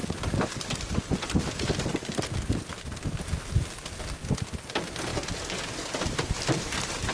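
Rain and gusty wind on the microphone: a steady hiss of rain with many irregular sharp ticks of drops striking close by, over an uneven low wind rumble.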